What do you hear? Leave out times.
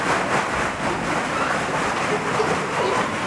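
Children playing and calling out in a plastic ball pit.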